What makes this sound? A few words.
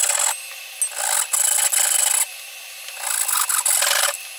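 rasp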